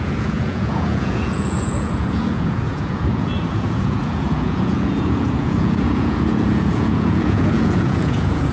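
Road traffic on a multi-lane city avenue: a steady rumble of car engines and tyres that swells as vehicles pass in the second half. A brief high-pitched squeal cuts through about a second in.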